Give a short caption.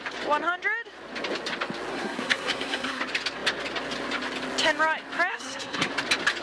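Rally car engine heard from inside the cabin, revving hard with its pitch climbing, dropping and climbing again in quick runs through the gears, several times over. Road noise and short clicks and knocks from gravel run underneath.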